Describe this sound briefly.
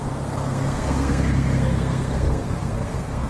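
Wind buffeting the microphone of a handlebar-mounted bike camera as a road bike rolls along, with frequent short knocks from the bike jolting over cracked asphalt.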